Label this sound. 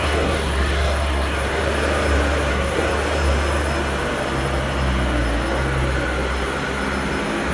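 vacuum cleaner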